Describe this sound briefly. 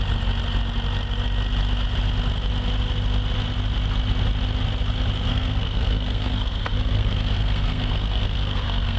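McCormick W-6 tractor's four-cylinder engine running steadily under belt load, driving a threshing machine through a long flat belt.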